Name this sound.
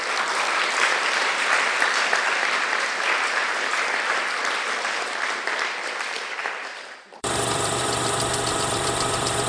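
applause, film projector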